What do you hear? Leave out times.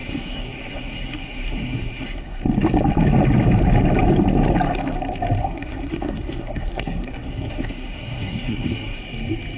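Scuba diver breathing through a regulator, heard through a GoPro's underwater housing.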